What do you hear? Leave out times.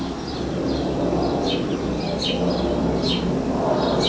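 Small birds chirping in rapid, short high notes, over a low rumbling outdoor noise that swells and fades several times.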